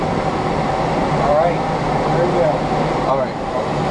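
Steady rush of airflow around a glider in flight, heard inside the cockpit, with faint indistinct voices under it.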